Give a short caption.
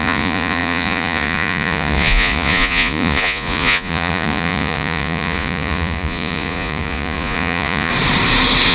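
Jet ski engine running hard, its pitch rising and falling with the throttle through the turns, over the rush of water spray and wind.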